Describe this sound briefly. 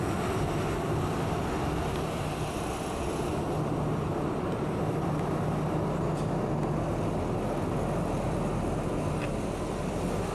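Boeing 737-800's CFM56-7B turbofan engines running at taxi power as the airliner taxis, a steady jet rumble.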